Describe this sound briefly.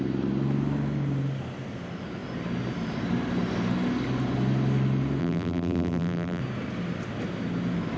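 1999 Peterbilt 379 semi tractor's diesel engine pulling two hopper trailers past, working up through the gears: the engine note breaks off briefly at each shift and climbs in pitch again.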